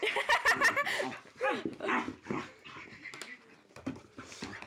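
A dog giving a quick run of short whining, yelping calls that rise and fall in pitch. They are loudest in the first second or so, then come more quietly.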